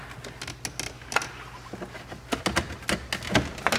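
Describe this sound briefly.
Plastic door sill trim panel being slid and pressed back into place in a car interior.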